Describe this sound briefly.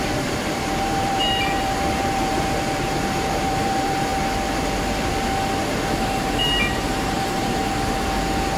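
Steady loud running noise of an eight-colour central-impression flexo printing press in production.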